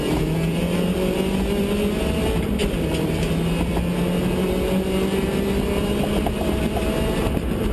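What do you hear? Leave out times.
Ford Fiesta ST rally car's engine heard from inside the cabin, pulling under load.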